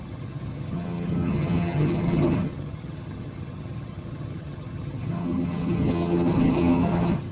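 A man snoring: two long snores about four seconds apart, each lasting around two seconds.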